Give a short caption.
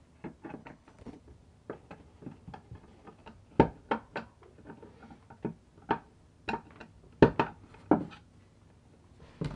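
Scattered clicks, taps and knocks of hands working wires and screwing a receptacle into a wall box.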